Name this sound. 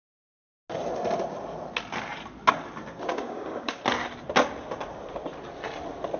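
skateboard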